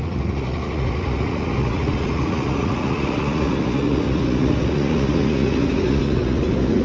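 Passenger bus engine running as the bus drives past, a steady hum that grows louder as it comes close and eases off near the end.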